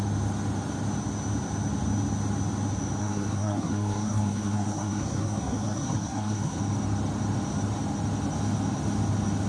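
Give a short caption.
Airliner cabin noise on landing.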